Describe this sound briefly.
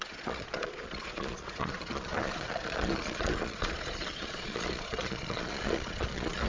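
Santa Cruz Heckler mountain bike riding down a rough dirt trail: steady tyre and rolling noise, with the chain and frame rattling and knocking over bumps throughout.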